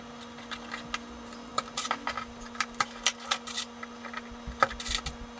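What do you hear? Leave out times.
Thumb tacks clicking and clinking as they are picked out of a clear plastic box and pressed through fish skin into a wooden board.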